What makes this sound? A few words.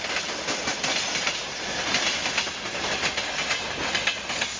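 freight train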